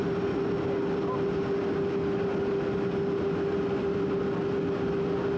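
Cabin noise inside a Boeing 737-400 while it taxis: the CFM56-3 turbofan engines at idle give a loud, steady rumble with one strong, steady hum running through it.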